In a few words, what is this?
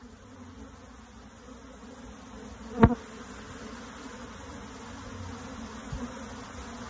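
honey bees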